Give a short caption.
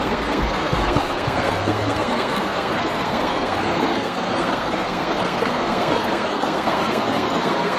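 Small creek rushing and splashing steadily.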